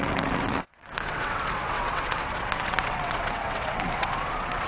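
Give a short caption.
Burning brush crackling with many small pops over a steady engine drone.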